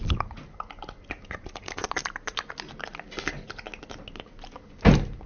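Close-up ASMR mouth sounds into a microphone: rapid wet clicks and smacks of lips and tongue, with one louder thump against the mic about five seconds in.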